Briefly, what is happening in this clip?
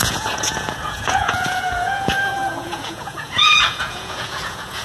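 Chickens calling.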